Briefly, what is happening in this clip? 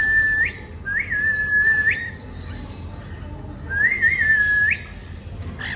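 Cockatiel whistling.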